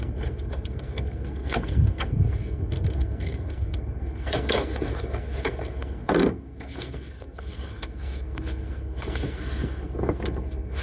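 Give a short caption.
Irregular clicks, knocks and rubbing from a gloved hand working by feel deep in a car's engine bay while an alternator is taken out, over a steady low hum.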